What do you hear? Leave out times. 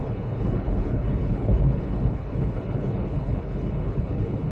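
A car driving along a highway, with steady engine and tyre rumble.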